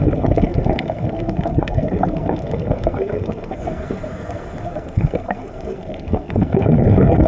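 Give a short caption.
Underwater breathing sounds of a diver, heard through the camera's housing: a short, thin high hiss of an in-breath through the regulator.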